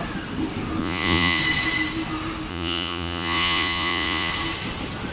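Wheels of slow-moving Indian Railways chair-car coaches squealing on the rails in two high-pitched bouts, the first about a second in and the second just after the middle, over the low rumble of the coaches rolling past.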